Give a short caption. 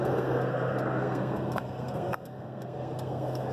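A vehicle engine running steadily under a constant rushing noise.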